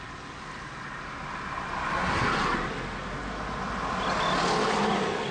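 Small surf waves washing up on a sandy beach: a steady rushing noise that swells twice, the second swell louder, about two and a half and five seconds in.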